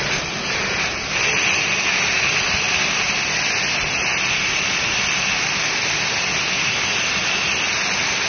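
Two aerosol spray-paint cans hissing steadily as they spray paint onto water in a plastic tub; the hiss grows a little louder about a second in.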